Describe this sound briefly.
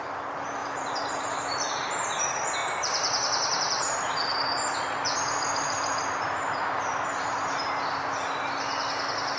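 Woodland songbird singing.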